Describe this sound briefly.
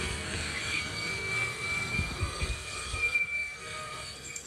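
Electric angle grinder with a red abrasive disc stripping paint off a steel tractor wheel centre: a steady high whine with scraping, turning rougher and more uneven.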